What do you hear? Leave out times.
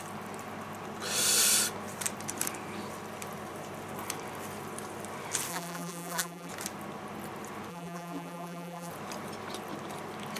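A man eating Kentucky Fried Chicken with his fingers: scattered small lip smacks and chewing clicks as he picks meat off the bone and eats.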